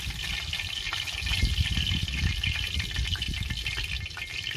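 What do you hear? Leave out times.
Breaded fish fillet frying in a pan of hot oil: a steady sizzle full of fine crackles.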